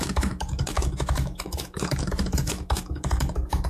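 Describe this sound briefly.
Typing on a computer keyboard: a few scattered keystrokes, a short pause.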